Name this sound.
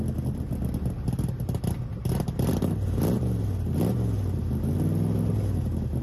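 car engine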